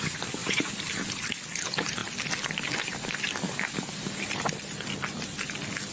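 Meat sizzling on a charcoal grill: a steady dense hiss dotted with many small crackling pops.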